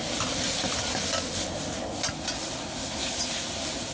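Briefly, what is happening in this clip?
Noodles sizzling in a hot wok while a steel ladle stirs and scrapes them, striking the wok with a series of sharp clacks.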